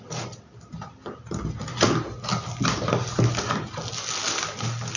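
A small cardboard box being opened and handled by hand: its flaps pulled open and the box and its contents knocked about, giving a run of irregular taps, clicks and rustles that start about one and a half seconds in.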